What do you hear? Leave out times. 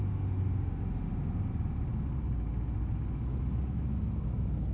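Motorcycle riding slowly in traffic: a steady, loud low engine rumble with road noise, and a few short rising and falling engine notes from nearby vehicles.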